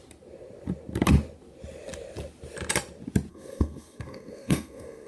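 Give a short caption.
LEGO bricks and plates being handled and pressed together: irregular sharp plastic clicks.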